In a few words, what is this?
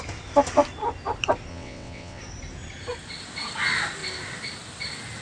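crow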